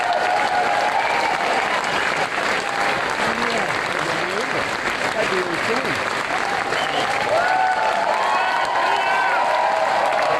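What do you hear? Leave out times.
Concert audience applauding: steady, loud clapping throughout, with cheers and shouted voices over it.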